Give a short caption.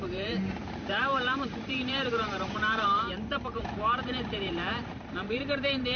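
A man talking inside the cab of a Tata Ace mini-truck, his voice the loudest sound, over the steady hum of the truck running on the road.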